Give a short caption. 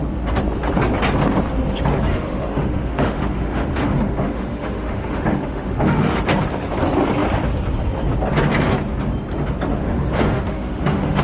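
Kobelco hydraulic excavator working: its diesel engine runs steadily under load while the bucket digs, with frequent knocks and scrapes as it hits stones and gravel.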